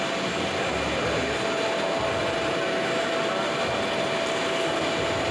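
Steady rushing machine noise with a constant mid-pitched whine over it.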